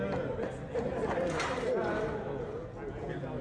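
Feet of the bipedal humanoid robot ARTEMIS striking a hard stone floor as it walks, under voices chattering in a large hall, with one sharper knock a little before the midpoint.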